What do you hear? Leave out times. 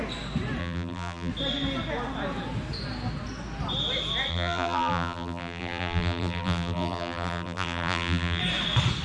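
Volleyball gym ambience: many voices calling and chattering, balls thumping on the hardwood court, and several short high squeaks, typical of sneakers on the court floor.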